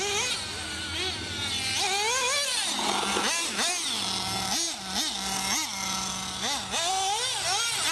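HSP Bazooka radio-controlled car's small engine revving up and down over and over as it is driven over dirt jumps, the pitch rising and falling quickly many times.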